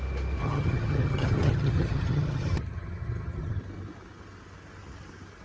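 Loud, deep road-vehicle rumble on the move. It cuts off abruptly about two and a half seconds in, leaving a quieter, steady traffic background.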